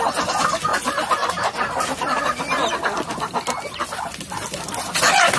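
Chickens clucking in a farmyard flock. Near the end a louder squawking call breaks out as a rooster is caught by hand.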